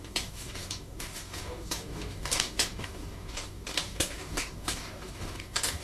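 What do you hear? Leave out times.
Nunchaku being twirled and caught, giving quick, irregular sharp clacks as the handles strike the hands and body.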